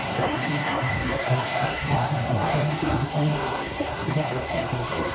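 Focus Alpha Max 6250 UV flatbed printer running a nozzle check print: a steady mechanical whir as the flatbed feeds the test plate under the print head.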